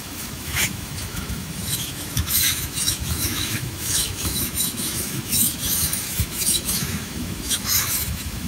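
Large 1095 carbon-steel knife blade (ESEE Junglas II) shaving a split wooden stick: a series of short, irregular scraping strokes as the edge is pushed down the wood.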